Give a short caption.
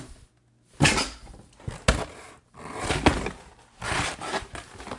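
Cardboard boxes being opened and handled: flaps rustling and scraping, with knocks, in irregular bursts.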